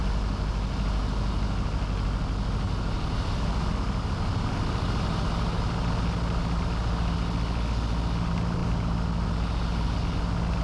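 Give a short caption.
Piper PA-22/20 Pacer's 150-horsepower four-cylinder Lycoming engine and propeller running steadily, heard from inside the cabin with airflow noise, during the approach to land on a dirt strip.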